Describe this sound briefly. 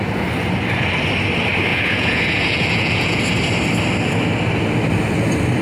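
Steady outdoor rushing noise.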